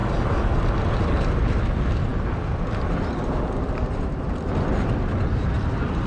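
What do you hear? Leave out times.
Wind rushing over the microphone and tyre noise from a Lectric XP electric bike rolling along a concrete path.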